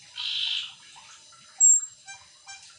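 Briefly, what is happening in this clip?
Caged cucak keling (Asian glossy starling) singing in loud separate bursts: rapid rattling runs of notes, steep falling slurs, short sharp whistles and brief trills, with short pauses between them.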